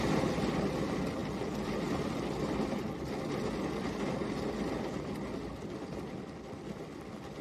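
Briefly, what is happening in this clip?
Steady rain noise with a motor vehicle's engine hum underneath.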